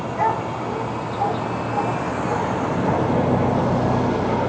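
Dogs barking: one loud bark about half a second in, then fainter, spaced barks. Under them runs a steady low rumble that grows louder past the middle.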